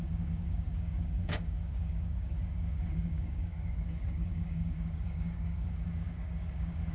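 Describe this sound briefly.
The V8 engine of a 1951 Chevrolet 3100 pickup idling steadily.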